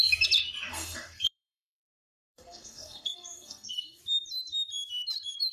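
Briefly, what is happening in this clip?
Jongkangan songbird singing.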